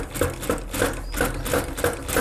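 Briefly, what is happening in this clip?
Industrial sewing machine stitching a gathered seam slowly and evenly.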